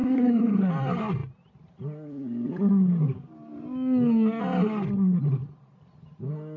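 A male lion roaring: a series of long, deep calls, each one to two seconds long, with short breaths between them.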